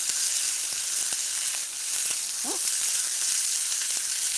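Sliced onion sizzling as it sautés in hot oil in a stainless steel pan, stirred with a wooden spoon, with small crackles and scrapes through the steady hiss.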